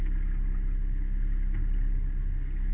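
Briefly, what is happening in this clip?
Mariner outboard motor running steadily at an even cruising speed, a constant low drone that neither rises nor falls.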